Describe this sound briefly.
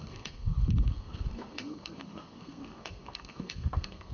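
Sharp clicks and knocks at irregular intervals, with low thuds between them, as camping gear is handled and set up.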